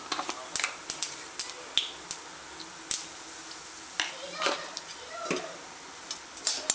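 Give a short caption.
Oil sizzling in an aluminium kadai with a tempering of mustard seeds, urad dal and dried red chillies, while a perforated steel ladle stirs and scrapes, clinking and knocking against the pan.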